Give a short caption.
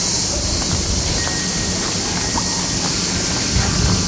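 Cicadas singing in a dense, steady chorus: one unbroken high-pitched shrill buzz.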